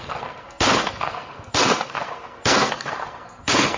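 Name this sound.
suppressed pistol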